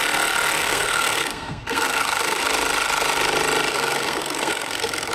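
Cordless electric ratchet running down a nut on the battery's cable clamp: a rapid motor buzz, stopping briefly about a second in, then running again until near the end.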